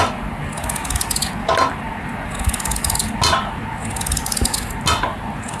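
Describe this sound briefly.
Small kitchen knife slicing a peeled raw potato held in the hand: a scratchy crunching as the blade works through.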